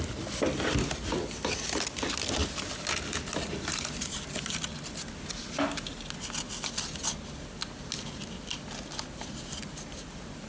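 Scattered light clicks, taps and knocks of hands handling a laptop's plastic casing and keyboard deck, with one sharper knock about a second in.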